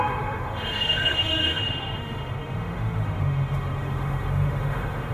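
Vehicle horns honking in a road tunnel, heard from inside a car: one horn sounds at the start and a higher-pitched horn follows at about half a second in, lasting about a second. After that, a low engine rumble from the traffic in the tunnel.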